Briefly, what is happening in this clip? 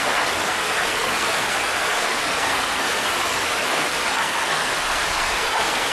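Steady rain falling.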